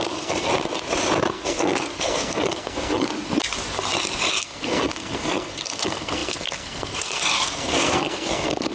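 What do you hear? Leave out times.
Close-miked crunching and crackling of fine white freezer-frost ice being chewed, with a metal spoon scraping and scooping through the ice in a plastic tub. The crunching is dense and unbroken.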